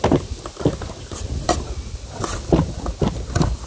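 Handling noises as straps and a kayak cart are worked on a plastic kayak hull: a run of irregular clicks and knocks, the sharpest one about three-quarters of the way through.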